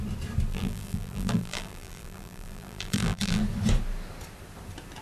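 Handling a CD and its plastic jewel case: soft handling noise and light knocks, with a quick pair of sharp plastic clicks about two and a half seconds in and another a moment later.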